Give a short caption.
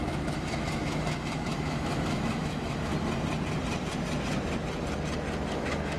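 Diesel locomotive hauling a passenger train, its engine's low steady drone growing louder as it approaches and passes.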